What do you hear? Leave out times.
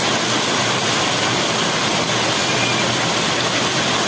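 Heavy monsoon rain pouring down onto a flooded street: a loud, steady hiss.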